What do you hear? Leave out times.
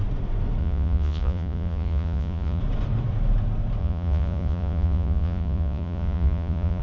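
A heavy dump truck's diesel engine running steadily, heard from inside the cab over road and tyre rumble. The truck is loaded with about 18 tons of gravel and is easing slowly down a winding grade.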